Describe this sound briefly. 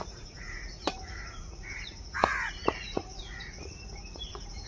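Badminton rally.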